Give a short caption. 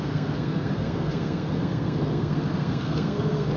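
A motor running steadily at a constant low pitch, with a few faint clicks scattered through.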